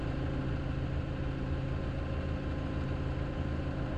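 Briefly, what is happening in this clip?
Forklift engine idling steadily, heard from inside the cab, with a low, even hum and no change in speed.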